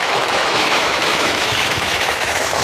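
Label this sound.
cardboard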